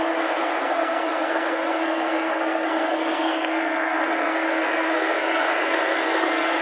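JCB 205 crawler excavator's diesel engine running steadily: an even hiss with a constant hum.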